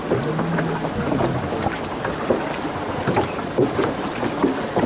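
Water lapping and slapping against the hull of a small fishing boat, heard as irregular light taps and splashes, with a faint low engine hum from another boat briefly near the start.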